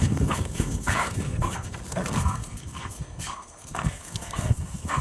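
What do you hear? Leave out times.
Greyhounds playing rough: short barks and yaps over a busy clatter of paws and claws.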